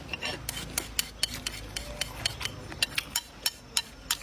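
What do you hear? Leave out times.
Chopsticks clicking and scraping against a bowl as rice is shoveled up to the mouth.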